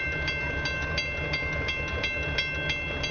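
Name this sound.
crossing bell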